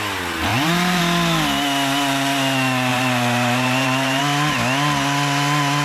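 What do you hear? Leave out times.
Stihl MS 460 two-stroke chainsaw cutting into a thick jackfruit tree trunk.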